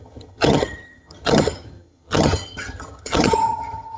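Four Glock pistol shots a little under a second apart, each followed by steel targets ringing from the hits; the ring after the last shot is held for almost a second.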